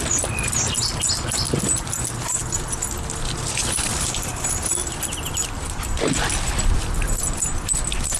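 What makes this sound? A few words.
dog tags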